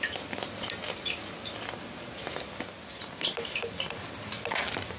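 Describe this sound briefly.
A kitten biting and chewing the cloth of a zabuton floor cushion.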